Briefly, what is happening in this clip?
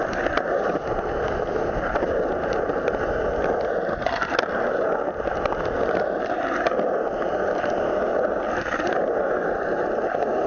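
Skateboard wheels rolling steadily across a concrete skatepark bowl, a continuous rolling rumble.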